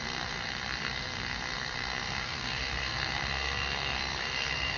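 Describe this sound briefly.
Lindsay PalmControl air-powered engraving handpiece buzzing as its graver cuts shading into a steel plate: a steady high-pitched buzz that gets gradually louder.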